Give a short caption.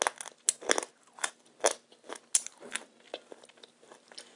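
A person crunching and chewing pieces of edible clay close to the microphone.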